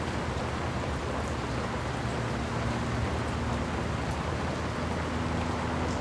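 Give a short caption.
Steady rain falling, an even hiss with scattered fine drop ticks.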